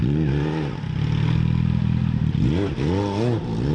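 Sport motorcycle engine revved in quick blips. The pitch jumps up and falls back several times near the start and again through the second half, with a steadier run in between.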